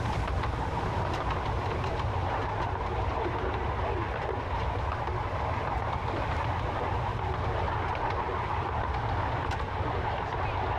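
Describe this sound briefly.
10.25-inch gauge miniature railway train running, heard from on board: a steady rumble and clatter of the carriage wheels on the track, with scattered clicks.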